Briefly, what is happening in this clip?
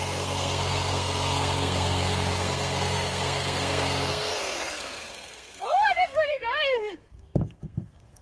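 Handheld Black+Decker electric jigsaw cutting a curve through an OSB sheet, its motor and blade running at a steady pitch.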